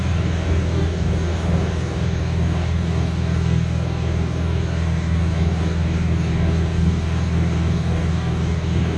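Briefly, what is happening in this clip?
Aerobatic biplane's piston engine and propeller droning steadily as heard inside the cockpit.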